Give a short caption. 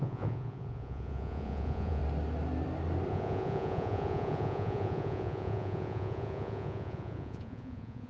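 Garbage truck's diesel engine running.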